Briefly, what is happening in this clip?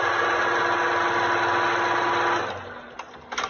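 GAMBIN 3CM milling machine running under power, a steady geared whine of several tones.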